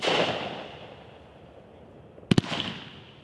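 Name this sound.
firework cake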